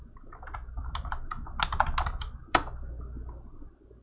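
Typing on a computer keyboard: an irregular run of key clicks over a steady low hum.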